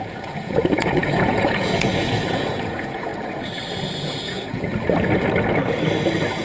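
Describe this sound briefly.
A scuba diver's breathing heard underwater.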